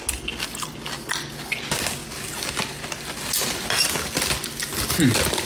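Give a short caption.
Close-miked crunching and chewing of a Doritos tortilla chip piled with rice-bowl toppings.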